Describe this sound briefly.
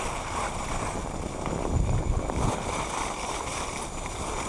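Wind rushing over the microphone of a camera carried down a ski slope, mixed with the hiss of sliding over snow.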